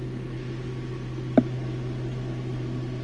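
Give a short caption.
A steady low hum.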